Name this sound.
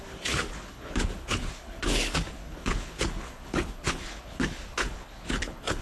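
footsteps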